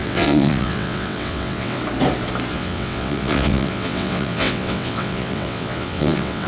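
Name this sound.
turkey fryer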